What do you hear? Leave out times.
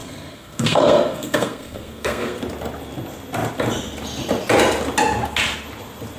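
Irregular knocks, clicks and scrapes of plastic and metal parts being handled inside the freezer compartment of an LG two-door refrigerator under repair.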